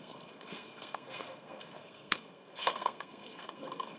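Clicks and rattles of a bike workstand being handled as its clamp head is fitted onto the top of the post: one sharp click about halfway through, then a quick run of rattling and a few lighter clicks.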